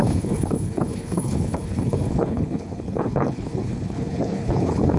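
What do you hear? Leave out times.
Heavy diesel engines of a Caterpillar 345 hydraulic excavator and a Mercedes-Benz Actros dump truck running steadily during loading, with irregular knocks and clatter of rock.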